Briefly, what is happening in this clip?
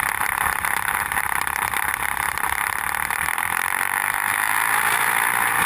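OS Max 70 four-stroke glow engine of an RC Piper Pawnee running steadily, heard close up from on board as the plane rolls over grass and takes off.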